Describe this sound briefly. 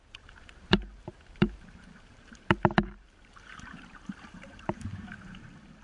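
Muffled underwater ambience recorded below the surface on a shallow reef: a steady watery hiss with a faint high hum.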